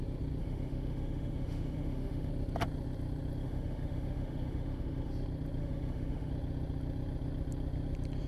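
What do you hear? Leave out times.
Kawasaki Z900's inline-four with a Jeskap full exhaust running at low speed in slow traffic.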